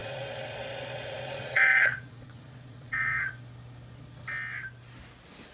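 NOAA weather radio speaker sending the three short EAS end-of-message data bursts that close a Required Weekly Test, about a second apart. The first burst is loud and the second and third much fainter, over a faint low hum that stops near the end.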